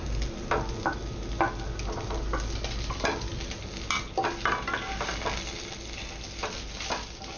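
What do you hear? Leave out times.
A wooden spatula knocking and scraping in a nonstick frying pan as steamed rice dumplings are dropped in from an idli plate and tossed through the tempering, with a steady light sizzle of oil in the pan, which is off the flame and cooking on its own heat.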